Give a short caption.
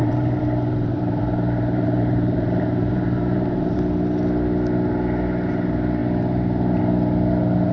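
Large ship's diesel engines running with a steady low drone.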